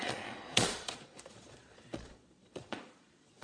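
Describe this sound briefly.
Tape peeling and a paperboard gift box being torn open by hand.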